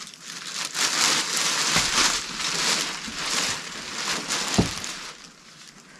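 A bag crinkling and rustling as a hand rummages through it, with a soft thump about two seconds in and another near the end.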